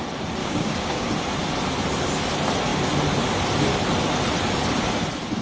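Steady hiss of room noise, swelling slightly in the middle and easing off toward the end.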